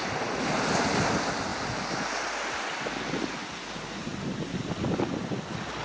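Small waves breaking and washing up a sandy beach, with wind gusting on the microphone.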